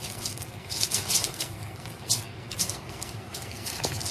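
Wet, sticky minced-chicken mixture squelching and slapping in a bowl as it is mixed, in irregular short bursts.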